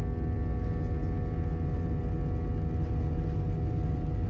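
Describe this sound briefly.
Inside the cabin of an Airbus A320-200, the jet engines run with a heavy, steady rumble and a layer of steady whining fan tones as the airliner rolls along the ground.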